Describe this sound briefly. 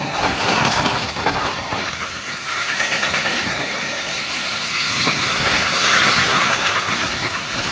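Freight train passing close by.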